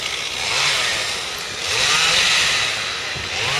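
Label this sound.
chainsaw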